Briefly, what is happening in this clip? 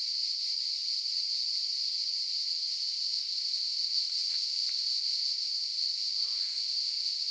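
Steady, loud chorus of summer insects.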